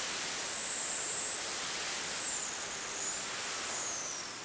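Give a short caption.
Ritewing Zephyr III flying wing in flight, heard from its onboard camera: a steady rush of wind with the electric pusher motor's high whine wavering up and down with throttle.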